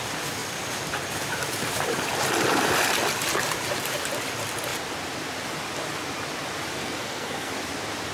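Steady rush of flowing stream water, with a burst of splashing about one and a half to three and a half seconds in as a golden retriever wades off the pool's edge into deeper water.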